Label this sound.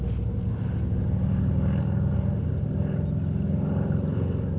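vehicle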